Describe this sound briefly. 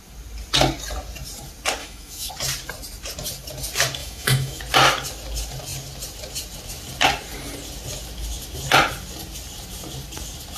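Scattered light clicks and knocks, about seven at irregular intervals, from a screwdriver working a screw and a plastic RC car chassis being handled while the motor mount is tightened.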